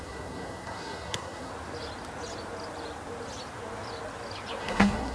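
Birds chirping faintly in the background over a low steady hum, with one sharp thump near the end.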